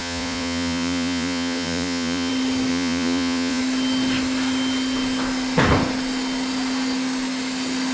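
A small electric blower motor running steadily, a continuous whir with a steady hum. About six seconds in there is a brief thump.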